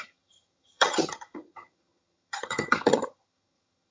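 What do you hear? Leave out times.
Glassware and a plastic siphon tube being handled: a small glass bowl and the tube clinking and knocking against a glass jar and set down on a table, in several short clusters of clinks.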